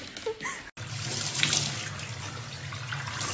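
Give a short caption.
Kitchen tap running into a stainless-steel sink, a steady rush of water with small splashes as a baby chimpanzee plays in the stream.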